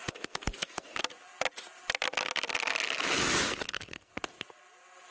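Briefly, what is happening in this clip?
Firecrackers packed inside a large plastic water bottle going off.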